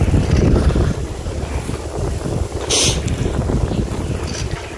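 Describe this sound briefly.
Wind buffeting the microphone of a handheld camera on a moving bicycle, an uneven low rumble.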